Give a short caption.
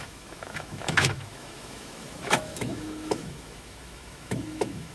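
Ignition key being put into and turned in the ignition switch of a 2016 Chevrolet Niva.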